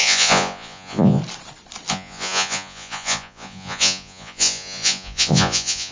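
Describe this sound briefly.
White foam packing wrap and packing tape being slit with a knife and pulled open by hand: a run of irregular crackles and rustles.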